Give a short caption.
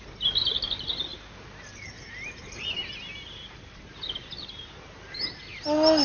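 Birds singing and chirping in a quiet outdoor ambience.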